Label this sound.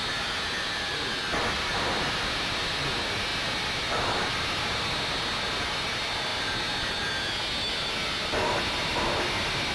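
chop saw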